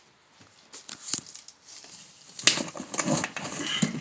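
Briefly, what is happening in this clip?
Handling noise: scattered light knocks and clicks.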